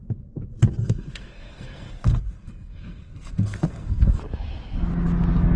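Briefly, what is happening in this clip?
Irregular knocks, clicks, scrapes and light metallic jingles from tools and parts being handled around a car.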